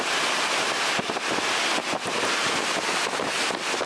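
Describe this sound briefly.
Hurricane Ian's wind and driving rain: a steady, loud rush of storm noise, with spells of low rumble where gusts buffet the microphone.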